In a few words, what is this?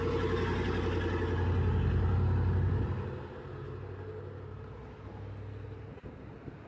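pickup truck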